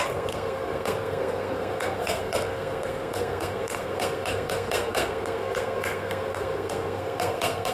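Wooden spatula knocking against a nonstick kadai while stirring a thick vegetable curry: irregular sharp clicks, a few a second, over a steady hum.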